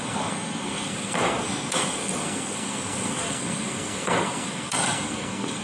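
Meat cleaver chopping a carrot on a wooden cutting board: four sharp knocks in two pairs, the first pair about a second in and the second about three and a half seconds in, over a steady background hum.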